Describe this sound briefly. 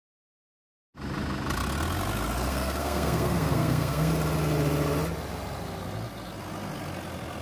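Diesel engines of two 60 hp farm tractors running hard under load in a tractor tug-of-war.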